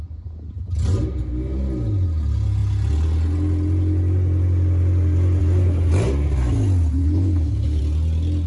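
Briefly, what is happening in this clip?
Acura Integra's engine and exhaust as the car drives along the street, revving up and down loudly in two long stretches with a lull in between.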